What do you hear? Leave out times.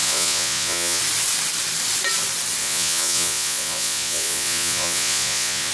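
Vegetables and beef stir-frying in a hot pan: a steady sizzle with a spatula stirring.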